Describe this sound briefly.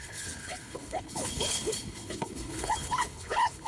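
German Shepherd puppies, almost nine weeks old, yipping in quick short calls as they play-fight.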